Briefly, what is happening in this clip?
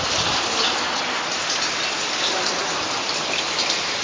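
Steady heavy rain falling onto floodwater.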